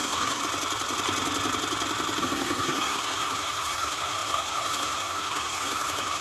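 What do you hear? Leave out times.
Small Sterno-fired vertical oscillating toy steam engine running steadily under its own steam, with a fast, even mechanical ticking from the oscillating cylinder and a steady high whistle.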